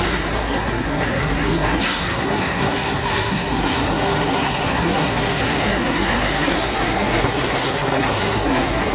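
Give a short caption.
A WDM-3A diesel-electric locomotive passes close by with its engine running. A long rake of passenger coaches follows, rolling through the station trackwork with wheels clattering over rail joints and points.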